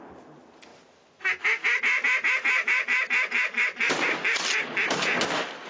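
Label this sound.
duck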